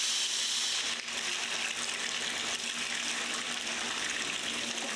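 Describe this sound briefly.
Water running hard from a hose into a plastic calf bucket, over a steady machine hum from the milk-house equipment.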